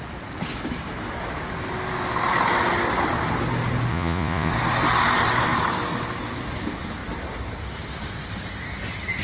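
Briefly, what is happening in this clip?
Long freight train of Freightliner covered hopper wagons rolling past close by, wheels clicking over the rail joints.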